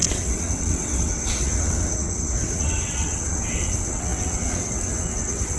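Insects chirping steadily in the field, a high continuous trill with a regular pulsing above it, over a low steady rumble. A few brief rustles come through, from the grain sacks being handled.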